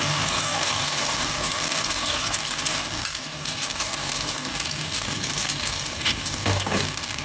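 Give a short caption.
Diced tofu in beaten egg with spring onion hitting hot oil in a frying pan: a loud sizzle as it goes in, settling into a steady crackle of small pops as the egg puffs up in the oil.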